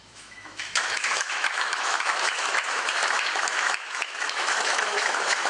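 Audience applauding, with the clapping breaking out about a second in and holding steady to the end.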